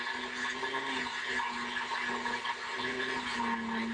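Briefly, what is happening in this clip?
Countertop blender with a few knocks as its lid goes on.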